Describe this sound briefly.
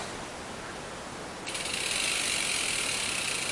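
Sagmit M120 rear hub's freehub ratcheting as the wheel spins.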